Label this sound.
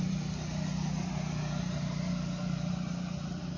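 vehicle engine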